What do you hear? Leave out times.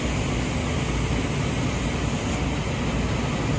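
Timesavers industrial planer sander and its infeed conveyor running: a steady, even machine noise with a low hum underneath, unchanging throughout.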